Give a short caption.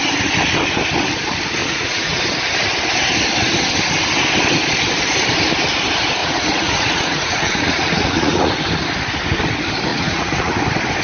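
Cars driving past on a rain-wet road, their tyres hissing on the wet asphalt over a steady rushing noise.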